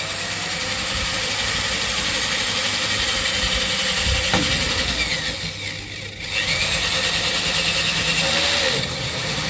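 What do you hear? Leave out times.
Power drill boring holes through the sheet-metal front guard of a Ford Courier ute for snorkel mounting holes: three short bursts of drilling.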